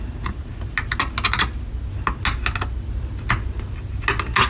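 Small metal screwdriver tool clicking and tapping against a screw and the plastic base of a desk lamp as the screw is tightened: irregular sharp clicks, the loudest near the end.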